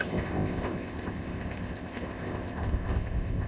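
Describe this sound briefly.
Wind buffeting the microphone aboard a sailboat under way.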